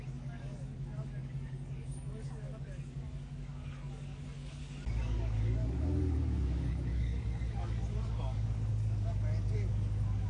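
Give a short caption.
Sports-car engines at walking pace.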